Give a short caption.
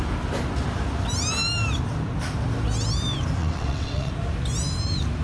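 Newborn kittens mewing.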